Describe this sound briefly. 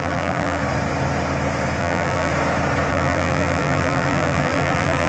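Shantui crawler bulldozer's diesel engine running under load as it pushes a mound of soil with its blade, growing steadily louder as the machine comes closer.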